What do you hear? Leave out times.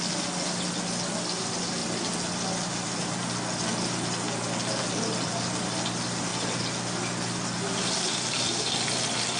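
Monkfish pieces sizzling in oil in a small cast-iron pan.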